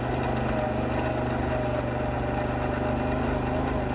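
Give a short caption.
ATV engine running steadily while driving a gravel trail, its tone holding nearly even throughout.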